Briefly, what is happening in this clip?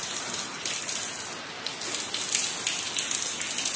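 Rain falling steadily, a dense hiss of many drops pattering on a surface.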